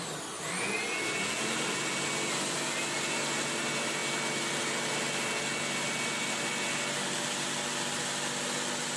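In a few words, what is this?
jigsaw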